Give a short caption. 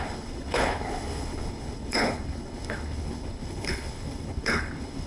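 Forks tapping on dinner plates during a meal.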